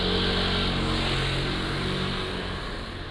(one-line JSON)
{"title": "Fuxing Rd., Jinhu Township - small Town", "date": "2014-11-03 15:51:00", "description": "Town, Shopping Street, In front of convenience stores, Traffic Sound", "latitude": "24.44", "longitude": "118.42", "altitude": "27", "timezone": "Asia/Taipei"}